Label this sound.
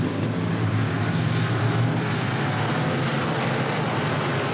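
race car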